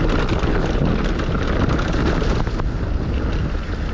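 Luna X1 electric mountain bike rolling down a leaf-covered dirt trail: a steady rumble of tyres over the ground with many small ticks and rattles from leaves and the bike, and wind on the microphone.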